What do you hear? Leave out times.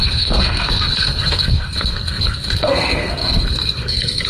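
Wind rumbling on the microphone with water splashing softly, under a steady high-pitched hum.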